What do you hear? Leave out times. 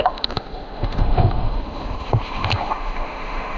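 Water sloshing and gurgling around an action camera as a diver swims underwater and at the surface.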